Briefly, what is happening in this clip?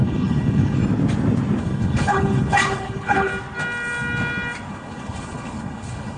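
New York City Subway R142 train rolling into an elevated station, its wheels rumbling on the track.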